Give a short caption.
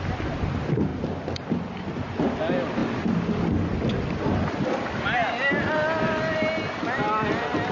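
Steady rush of a forest creek with wind buffeting the microphone and scattered footstep knocks.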